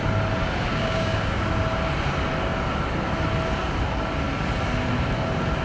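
Jet airliner engines running: a steady rush of noise with a thin high whine on one pitch that comes and goes.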